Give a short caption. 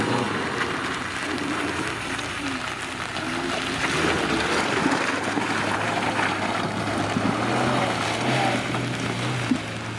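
Engine of an off-road vehicle running steadily under a loud, even hiss.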